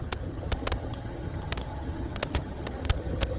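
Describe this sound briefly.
Computer mouse clicking: sharp, irregular clicks, some in quick runs of two or three, over a steady low hum.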